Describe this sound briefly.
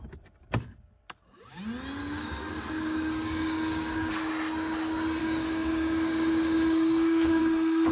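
Evolution 18V cordless wet/dry vacuum switched on.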